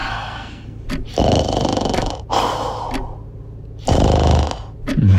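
A man snoring while dozing: slow, rhythmic breaths in and out, with a short low snort near the end.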